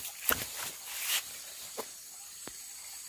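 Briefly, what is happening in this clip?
Bare feet and hands moving over stream-bed rocks and dry leaves: rustling with a few sharp knocks.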